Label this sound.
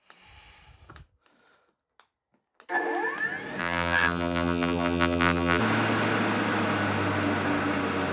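lawn mower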